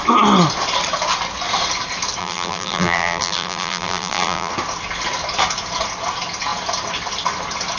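A coiled audio extension cable being handled and unwound by hand, with faint rustles and a few light clicks over a steady background hiss. A loud, short whine falling steeply in pitch comes near the start.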